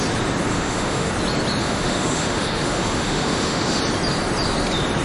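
Steady forest hiss with several faint, short, high bird chirps scattered through it, mostly in the second half.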